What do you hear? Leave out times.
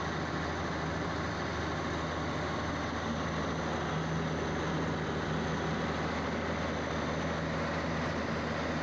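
Freshly overhauled Cummins KTA1150 inline-six turbocharged diesel running steadily and loudly on a load trial, with a strong, even low hum.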